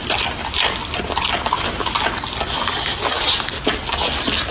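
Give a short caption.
Golden retriever biting and chewing a head of cabbage, the crisp leaves crunching in irregular bites.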